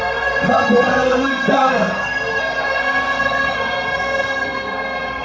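A steady high whine made of several held tones runs without a break, with brief bits of a voice about a half and one and a half seconds in.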